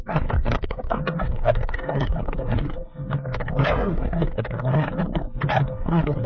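Loud underwater noise from a speargun-mounted camera housing: water rushing past with many sharp clicks and knocks as the gun is moved, over a steady low rumble.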